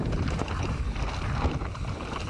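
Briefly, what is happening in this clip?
Cube Stereo 150 full-suspension mountain bike riding down rocky singletrack: tyres rolling over loose stones and dry leaves, with a constant run of knocks and rattles from the bike, and wind noise on the camera microphone.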